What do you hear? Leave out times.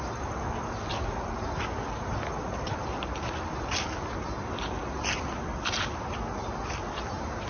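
Crickets singing.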